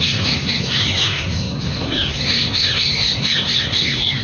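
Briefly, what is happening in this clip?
A flock of parakeets chattering and squawking.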